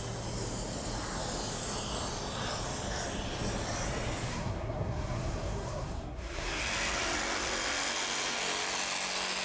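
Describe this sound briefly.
Closed-cell spray foam gun hissing steadily as foam is sprayed into the gap around the curb.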